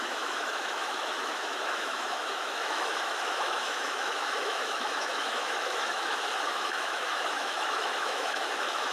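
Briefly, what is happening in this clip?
Steady rushing of a flowing creek, even and unbroken.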